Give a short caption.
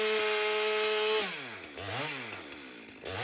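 Stihl MS 462 two-stroke chainsaw running.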